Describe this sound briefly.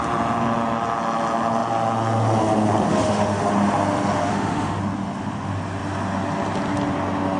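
Military vehicles driving past on a road.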